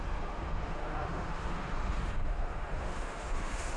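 Racing car engines running around the circuit, with one steady engine note through the middle, over heavy wind rumble on the microphone.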